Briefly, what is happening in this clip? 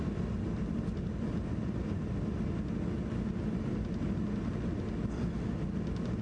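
Steady low rumbling noise with a few faint clicks; no duck quacks stand out.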